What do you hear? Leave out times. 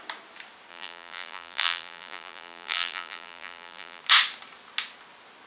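Elephone P7000's removable plastic back cover snapping onto the phone body as it is pressed down along the edges: about ten sharp clicks at irregular intervals as the cover's clips seat one by one.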